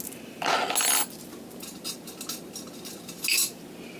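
Metal crochet hooks clinking and rattling against one another in a jar as one is put back and another picked out. There is a short rustle, then a sharp clink about a second in and another clink near the end.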